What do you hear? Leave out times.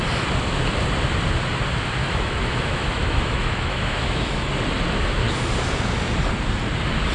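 Steady wind rushing over the camera microphone in flight under a tandem paraglider, a constant noisy roar with a low rumble.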